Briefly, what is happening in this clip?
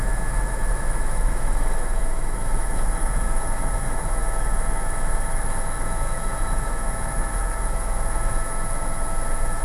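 Airbus EC130 helicopter heard from inside its cockpit, rotor turning and Safran turboshaft engine running: a steady deep rotor rumble under a high, thin turbine whine.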